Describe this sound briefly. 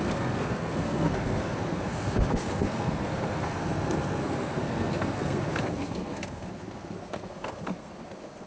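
Open safari vehicle driving fast on a dirt track: engine, road rumble and wind buffeting the microphone.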